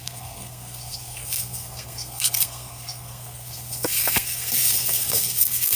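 Hand sickle cutting through bunches of Chinese chive stalks at the base, with rustling of the leaves and a few sharp, crisp snips in the last two seconds, over a low steady hum.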